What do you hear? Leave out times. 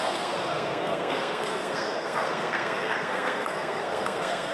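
Irregular clicks of table tennis balls bouncing on tables and striking bats at several tables across a sports hall, over a steady murmur of many voices.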